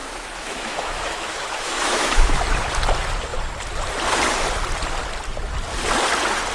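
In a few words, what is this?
waves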